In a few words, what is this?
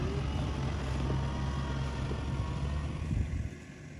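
combine harvester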